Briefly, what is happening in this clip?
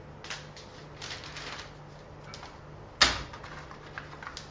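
A flexible ruler handled and pressed down onto a paper sheet on a workbench: scattered light taps, clicks and paper rustles.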